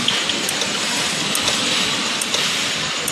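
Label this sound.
servo motor controller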